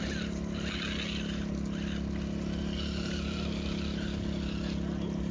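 A motor runs at a steady pitch, giving a constant low hum throughout, with patches of higher hiss coming and going over it.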